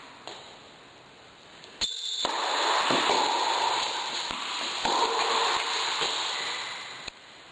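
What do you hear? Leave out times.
Tennis balls struck with a racket in an echoing indoor hall: sharp pops at irregular intervals over a loud hiss that swells and fades.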